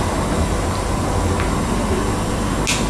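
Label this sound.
remote control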